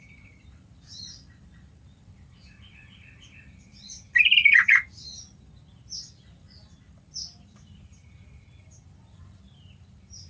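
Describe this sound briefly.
Yellow-vented bulbul calling in five short bursts of rapid chattering notes.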